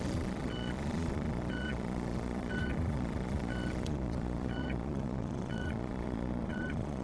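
Car's reverse-gear warning beeper sounding inside the cabin, one short beep about every second while the car backs into a parking space, over the low hum of the engine.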